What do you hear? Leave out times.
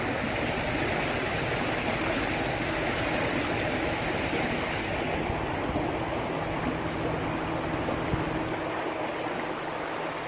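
Shallow creek water rushing steadily over a stony riffle.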